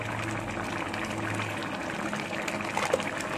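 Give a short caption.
Spiced fish stew bubbling steadily at a simmer in an open wok, as its liquid is cooked down.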